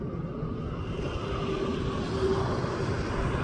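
Jet airliner approaching to land. Its engine noise grows gradually louder, with a steady whine coming in about one and a half seconds in.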